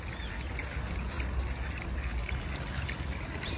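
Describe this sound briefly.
Outdoor town ambience on a walk.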